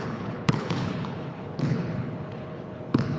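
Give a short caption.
A basketball being dribbled on a hardwood gym floor, bouncing at an uneven pace with brief pauses, each bounce echoing in the hall.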